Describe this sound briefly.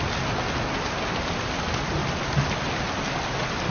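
Steady rain falling, with a few faint clicks scattered through it.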